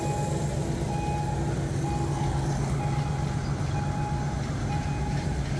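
Freight train of container flatcars rolling past with a steady low rumble. The level-crossing warning signal beeps about once a second over it, because the barriers are down.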